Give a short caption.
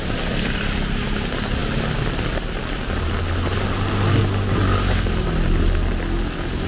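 Heavy rain pouring steadily.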